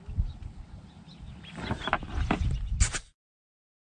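Low rumbling and a few soft knocks from handling on a kayak, with one sharp click about three seconds in, after which the sound cuts off abruptly.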